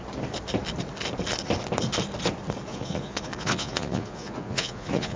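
Footsteps of several people walking on a checker-plate metal gangway floor, an uneven run of sharp taps and scuffs several times a second.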